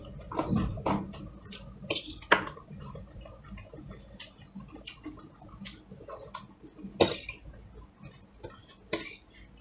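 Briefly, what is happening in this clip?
Spoon and fork clinking and scraping against stainless steel plates as two people eat, a series of short scattered clinks.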